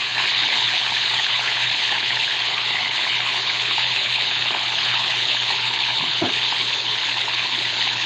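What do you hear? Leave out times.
Slices of tulingan (bullet tuna) frying in hot oil in a wok: a steady sizzle, with a few faint pops.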